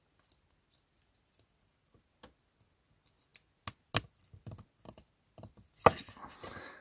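Hard plastic LEGO elephant parts handled and pressed together: scattered light clicks and taps, with two sharper clicks about three and a half seconds in. Louder rustling starts near the end.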